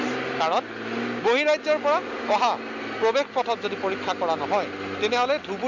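A motor vehicle engine running with a steady hum that rises briefly at first, holds, then fades near the end, under a man's voice speaking to the camera.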